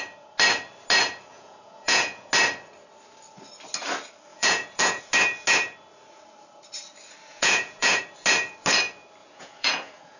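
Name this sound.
hammer on anvil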